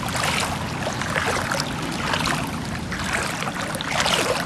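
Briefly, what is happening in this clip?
Footsteps wading through floodwater.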